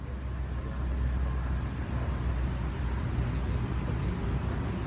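Wind buffeting the microphone outdoors: a steady low rumble under an even hiss, a little louder after about a second.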